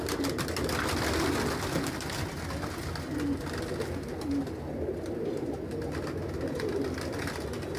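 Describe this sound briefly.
A large flock of domestic pigeons cooing continuously in a dense, overlapping chorus, with wings flapping now and then as birds take off and land.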